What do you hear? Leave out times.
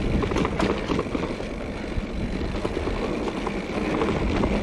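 Trek Fuel EX 5 full-suspension mountain bike rolling over a rough dirt trail: steady tyre noise with frequent rattles and clicks from the bike.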